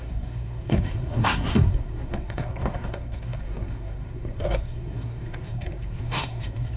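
Scattered light clicks and rustles of trading cards and plastic sleeves and top loaders being handled on a table, with one sharper knock about one and a half seconds in, over a steady low hum.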